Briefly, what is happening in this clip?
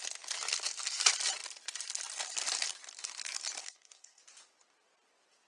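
Wrapper being torn and crinkled off a 1994 Flair baseball card pack, a small cardboard pack box.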